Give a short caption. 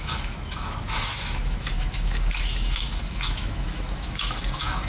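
Close-miked chewing and wet mouth sounds of a person eating soft fish and rice, with many small clicks and smacks throughout.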